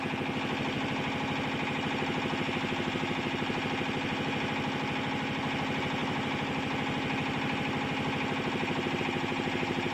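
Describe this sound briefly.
Single-cylinder diesel engine of a trailer-mounted generator set running steadily at a constant speed under load, with a fast, even pulse.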